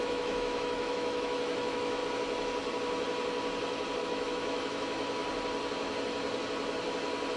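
Steady background hum with a faint higher tone above it, over an even hiss: room tone, with no other sound standing out.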